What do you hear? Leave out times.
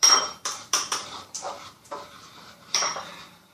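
Spoons stirring and scraping in bowls of sticky melted gummy bears, with irregular clinks against the bowl sides.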